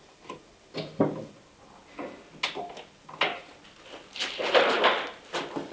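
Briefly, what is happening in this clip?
Rubber coolant hoses being worked onto metal pipes by hand in a car chassis: irregular knocks and clunks against the metal panels and pipes.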